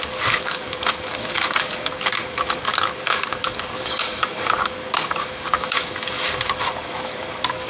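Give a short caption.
Thin steel palette knife scraping and clicking under a PETG 3D print as it is pried off a steel build sheet, giving irregular sharp clicks and snaps as the print's edges release from the bed.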